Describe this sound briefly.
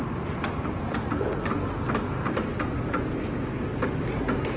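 Footsteps on the wooden sleepers of an old railway bridge.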